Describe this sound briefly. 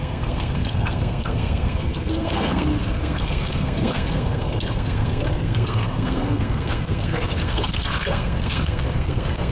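Water splashing and dripping as clothes are hand-washed: garments rinsed and shaken over a plastic tub of water and scrubbed on a wet concrete floor, with many scattered short splashes.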